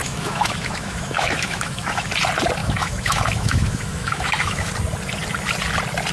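Small, irregular splashes and squelches of bare feet and hands moving through shallow muddy water, over a steady low rumble.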